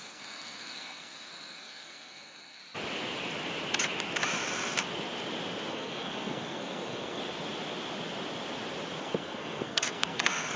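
Steady rushing noise that turns louder and fuller about three seconds in, with two short spells of crackling.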